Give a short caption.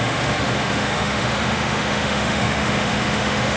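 Scania R490 hooklift truck's six-cylinder diesel engine, growing steadily louder as the truck approaches.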